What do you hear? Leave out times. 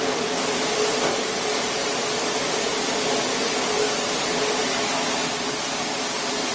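Steady rushing hum of kitchen ventilation and gas burners.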